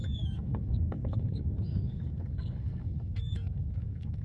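Gulls calling as they fly low over the water: short calls scattered throughout, with two louder drawn-out calls near the start and about three and a half seconds in. Underneath runs a steady low rumble of wind.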